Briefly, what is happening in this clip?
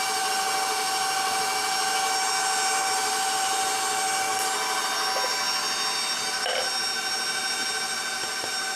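Electric stand mixer running at a steady speed, its motor giving an even whine while it beats chocolate cake batter. A couple of light knocks, the sharpest late on.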